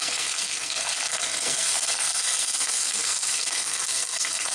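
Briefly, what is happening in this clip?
Oil sizzling and crackling steadily in a stainless steel pot as curry leaves fry.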